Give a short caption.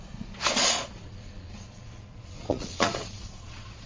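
Sheet of laminated printed labels handled by hand.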